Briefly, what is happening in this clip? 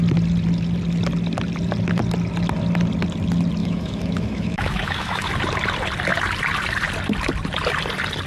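Muddy floodwater running and splashing through a cut in an earth bank into a narrow field channel, with scattered small splashes.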